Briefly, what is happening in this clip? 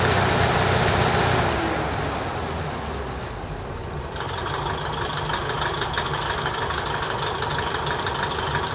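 Vertical inline eight-cylinder DMH17C diesel railcar engine, heard close up through an open floor hatch, with a rumbling note. It runs loud at high revs.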